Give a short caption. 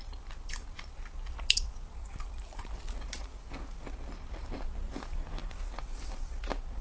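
Close-miked biting and chewing of pressed edible chalk, with many small crackles and clicks throughout. The chalk is very soft and mushy and sticks to the teeth.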